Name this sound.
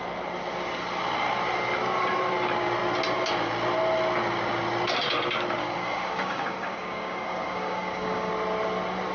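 excavator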